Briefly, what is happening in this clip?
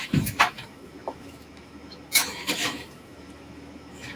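Kitchen clatter of a tray of cookies going into the oven.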